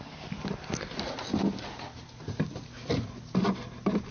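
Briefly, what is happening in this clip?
Three- to four-week-old kittens scuffling and scampering among cables on a wooden floor.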